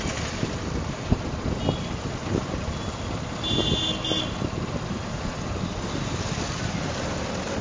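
Busy city street traffic heard from a moving scooter: a steady low rumble of engines and tyres, with a vehicle horn beeping briefly about two seconds in and again around four seconds in.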